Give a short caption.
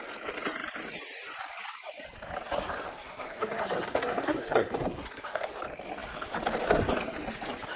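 Electric mountain bike ridden down a trail: wind buffeting the microphone over tyre rumble and rattling from the bike, swelling and fading unevenly.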